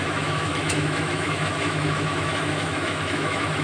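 Steady low mechanical hum with a hiss over it, like a running motor, and one light click about a second in.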